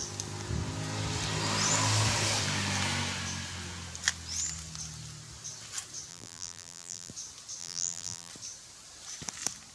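A motor vehicle passes, its engine growing louder to a peak about one and a half seconds in, then fading away over the next few seconds. A bird's short, high, rising chirps repeat throughout.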